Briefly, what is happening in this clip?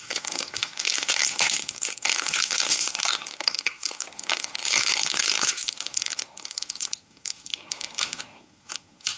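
Pokémon Lost Origin booster pack packaging being torn and crinkled open by hand: a few short bursts of tearing.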